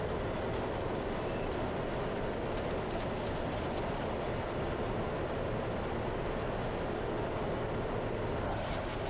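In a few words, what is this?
tractor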